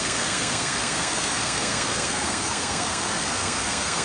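Steady, even rushing of falling water from a waterfall, cutting in suddenly right at the start.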